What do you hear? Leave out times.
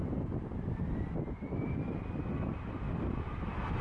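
Jet airliner taxiing.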